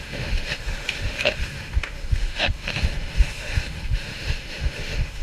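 Mountain bike rolling over a dirt trail: a low tyre rumble with scattered knocks and rattles from the frame and drivetrain as it goes over bumps.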